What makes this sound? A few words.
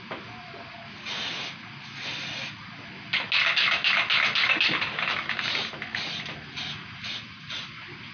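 spray can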